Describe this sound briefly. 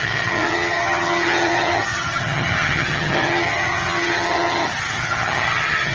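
Petrol brush cutter, rigged as a homemade rice cutter, running hard as it is swung through standing rice.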